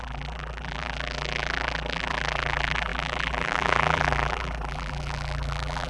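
Helicopter running steadily, a low engine and rotor sound that grows slowly louder, with a rushing noise swelling about four seconds in.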